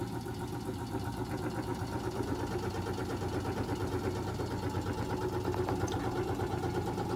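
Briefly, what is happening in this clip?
VWR DVX-2500 multi-tube vortexer.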